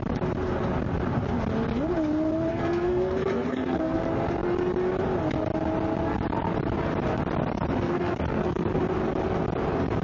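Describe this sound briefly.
Police cruiser accelerating at high speed, heard from inside the car.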